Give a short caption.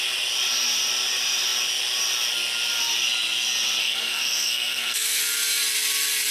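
Angle grinder with a stripping disc running against a cast iron jointer table, taking off rust: a steady motor whine with grinding hiss.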